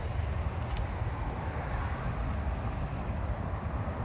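Road traffic noise: a steady low rumble of passing vehicles, with a couple of faint clicks a little under a second in.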